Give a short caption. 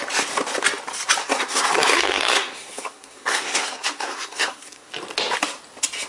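Handling noise as toy train cars are pulled out of a polystyrene foam packaging insert: foam rubbing and scraping, with clicks and clatter of the plastic cage carts and wooden pieces. There are irregular scrapes throughout.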